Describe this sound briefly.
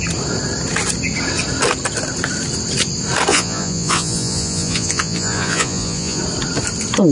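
Durian fruits being packed into a woven basket: irregular knocks and scrapes of the spiky husks against the weave. A steady high insect drone runs underneath.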